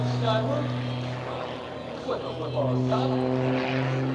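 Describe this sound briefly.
Extra 300 aerobatic plane's six-cylinder engine and propeller running at power.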